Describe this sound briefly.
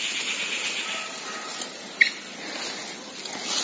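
Rustling and crackling of grass and weeds as hands search through dense undergrowth, loudest in a few sharp bursts.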